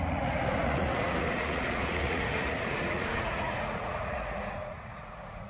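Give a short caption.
Alstom Coradia Liner diesel multiple unit passing at speed: wheels on rail and engine noise.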